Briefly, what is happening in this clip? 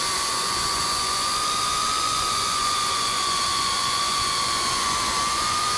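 FPV quadcopter's brushless motors and propellers whining steadily in flight, heard from the drone's own onboard camera.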